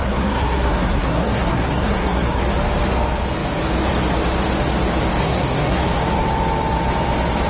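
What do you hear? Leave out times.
Steady drone of tractor engines and machinery unloading chopped corn silage into a silage bagger, with a strong low rumble and several steady hums.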